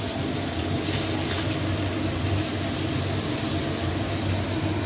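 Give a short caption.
Marinated chicken pieces sizzling steadily as they shallow-fry in hot ghee, with a few faint clicks from a utensil.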